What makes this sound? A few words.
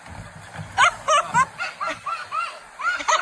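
laughter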